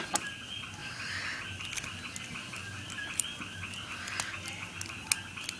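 Scattered sharp clicks and taps of Beyblade top parts being handled and pressed together by hand, over a steady high-pitched background sound.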